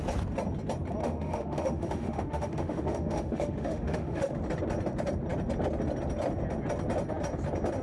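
Wooden roller coaster train climbing the chain lift hill: a steady rumble from the lift chain, with rapid, continuous clacking from the anti-rollback dogs.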